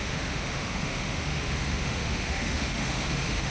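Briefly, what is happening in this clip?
Heavy rain falling on a city road, with vehicles driving through the wet surface: a steady, even hiss.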